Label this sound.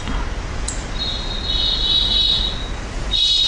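computer mouse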